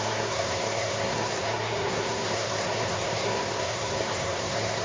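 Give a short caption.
Steady machine hum with an even hiss and a few constant tones, unchanging throughout.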